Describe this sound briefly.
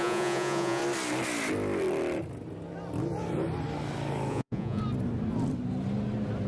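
Engines revved hard during street burnouts, the pitch climbing and dropping, with tyre squeal.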